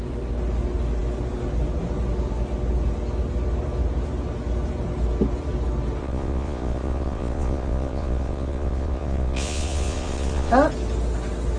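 Steady low mechanical hum with several held tones under it. A hiss comes in suddenly about nine and a half seconds in, and a short rising sweep follows near the end.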